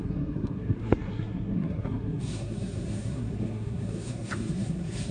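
A hand handling a glossy cardboard LP sleeve: two sharp clicks about a second in, and soft swishes around three seconds and five seconds in as it brushes over the cover. A steady low hum runs underneath.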